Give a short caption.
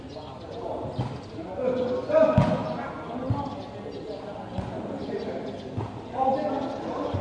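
Spectators talking and calling out, with several sharp thuds of a volleyball being kicked and headed in play.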